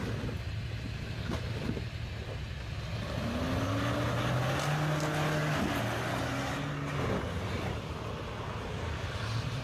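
Toyota Hilux pickup's engine revving under load over a steady low rumble. Its pitch climbs about three and a half seconds in, and it is loudest as the truck passes close, around five to six seconds in, then fades.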